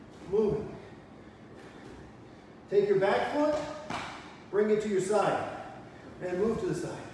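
A man's voice giving four short calls, with quiet stretches between them.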